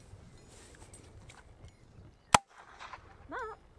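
Gundog dummy launcher fired once: a single sharp shot a little past halfway, launching a training dummy for the dog to retrieve.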